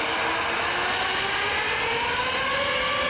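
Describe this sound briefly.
Jet airliner engines spooling up.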